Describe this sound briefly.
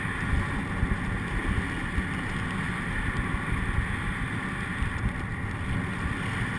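Snowboard riding through deep powder.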